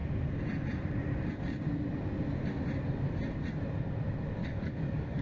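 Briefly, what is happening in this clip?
VR freight train of covered wagons rolling past.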